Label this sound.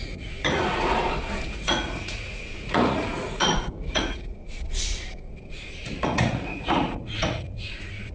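dishes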